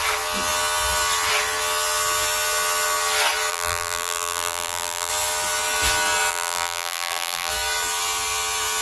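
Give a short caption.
Electric hair clippers with a guide-comb attachment running with a steady buzz while cutting hair.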